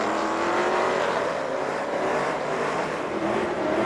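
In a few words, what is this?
car engine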